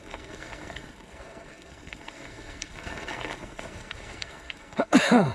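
Mountain bike rolling down a gravelly dirt forest trail: tyres crunching over stones and the bike rattling with small ticks. About five seconds in, the rider gives a loud, short grunt that falls steeply in pitch.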